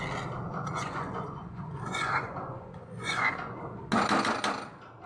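A spoon scraping and stirring in a metal pan of simmering chicken curry gravy: a few short rasping strokes, the loudest cluster just over three and a half seconds in.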